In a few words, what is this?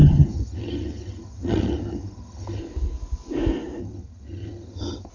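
breathing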